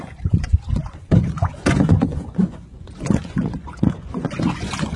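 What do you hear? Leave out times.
Irregular knocks, bumps and rustles as a fish is grabbed from the water and hauled into a small inflatable boat.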